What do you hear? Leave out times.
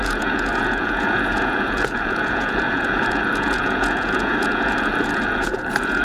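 Haibike Xduro FatSix electric fat bike under way in snow, heard from close to the frame.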